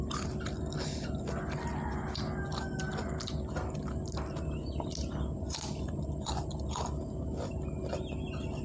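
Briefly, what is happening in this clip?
Close-up crunching and chewing of firm unripe green mango slices dipped in thick rujak sauce, with irregular sharp crunches as the fruit is bitten and chewed. A steady low hum runs underneath.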